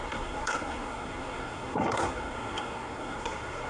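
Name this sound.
gate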